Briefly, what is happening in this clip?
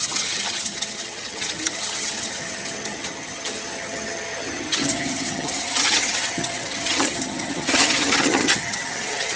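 Vacuum cleaner running while sucking up loose dirt.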